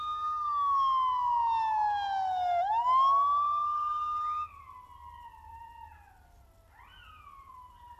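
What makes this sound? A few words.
siren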